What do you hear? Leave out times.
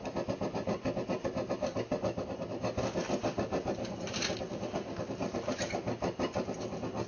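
Small propane melting furnace on a very low flame, puffing in a fast pulsing rhythm: the propane is turned down extremely low so the crucible can be topped up. Light metallic clicks of aluminum scrap and tongs come through the puffing.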